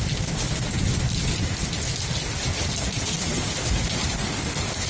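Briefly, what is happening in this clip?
Heavy rain falling steadily.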